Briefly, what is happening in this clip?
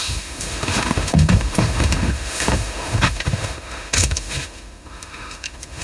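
Getting into a BMW car.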